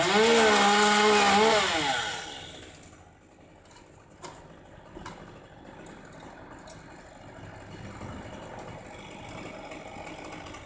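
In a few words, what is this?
chainsaw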